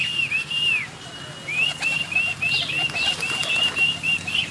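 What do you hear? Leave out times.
Domestic pigeons flapping their wings as they gather on the ground.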